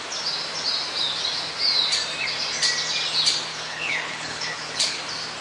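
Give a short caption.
Great spotted woodpecker nestlings calling from the nest, a constant run of short, sharp calls, over other birdsong. A low steady hum comes and goes underneath.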